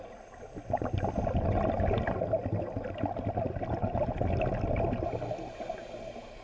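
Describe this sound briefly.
Scuba diver breathing through a regulator, heard underwater through the camera housing.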